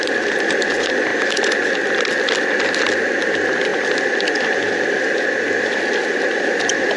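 Camping stove burner running with a steady hiss under a large pot of boiling broth, with bubbling and scattered crackles and clicks from the simmering pot as it is stirred.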